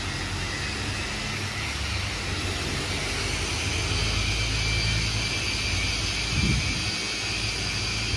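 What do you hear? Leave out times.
Corded electric car polisher with a foam pad running steadily as it buffs the painted bonnet of an SUV, a constant motor whir.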